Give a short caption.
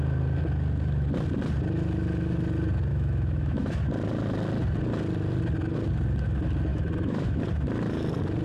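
Yamaha Raptor 700R sport quad's single-cylinder four-stroke engine running under way, its pitch rising and falling with the throttle, with frequent rattles and knocks as the machine rides over ruts.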